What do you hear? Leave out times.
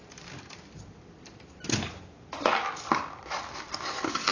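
Hard plastic parts clicking and tapping as LEGO Technic pieces and a 3D-printed servo mount are fitted together by hand: scattered single clicks.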